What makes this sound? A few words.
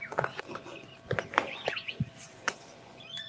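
digging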